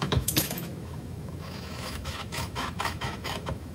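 Small paper snips cutting through cardstock: faint, short snips, with a quick run of them in the second half.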